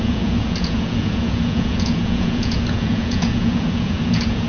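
Scattered light clicks at a computer keyboard and mouse, about seven of them, some in quick pairs, over a steady low electrical hum.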